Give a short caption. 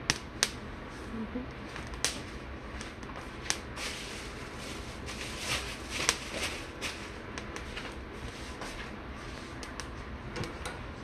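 Poblano peppers charring directly over a gas burner flame: scattered single pops and ticks over a steady low hiss.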